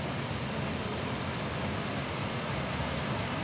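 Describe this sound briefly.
Many fountain jets spraying and splashing back into the lake, a steady rush of water.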